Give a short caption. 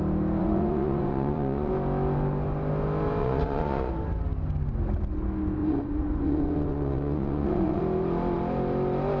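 Mercedes SLS AMG's 6.2-litre V8, heard from inside the cabin while the car is driven hard on track.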